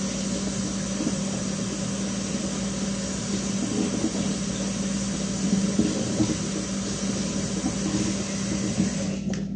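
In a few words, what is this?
water tap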